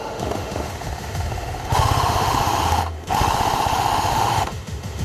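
Airsoft electric rifle firing full-auto: two long bursts of rapid, rattling shots with a short pause between them, about two seconds in and again near the end. Quieter rapid firing comes before them.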